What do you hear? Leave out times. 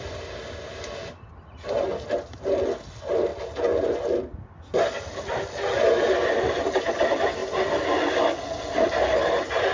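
Water spraying onto a dirty chicken-coop tray as it is rinsed.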